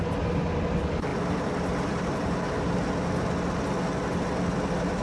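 Heavy off-road truck engine running steadily with an even hum.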